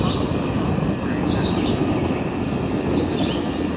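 Small birds chirping in short calls, about three of them a second and a half apart, over a steady low outdoor background noise.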